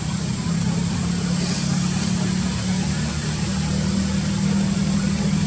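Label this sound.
vehicle engine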